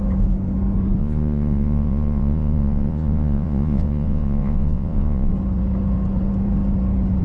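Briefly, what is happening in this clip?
Menzi Muck M335 walking excavator's diesel engine and hydraulics running steadily under working load, heard from inside the cab as the boom and bucket move.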